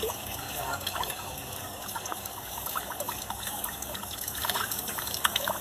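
Thin streams of water trickling and dripping from the lip of a rusted steel bowl into another bowl below, in a small garden cascade fountain. A faint steady trickle with scattered drip splashes that come more often near the end.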